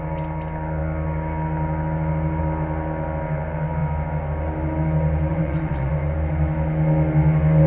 Pod Lipą, Borsuki, Poland - (835c AB) birds and approaching engine
Recording of birds, some approaching engine (not sure was it a car or maybe a plane), and an unknown machine pitch.
Recorded in AB stereo (17cm wide) with Sennheiser MKH8020 on Sound Devices MixPre6-II